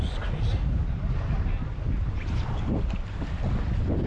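Strong wind buffeting the camera microphone, a steady low rumble.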